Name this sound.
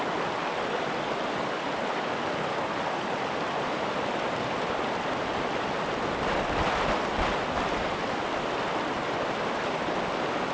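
stream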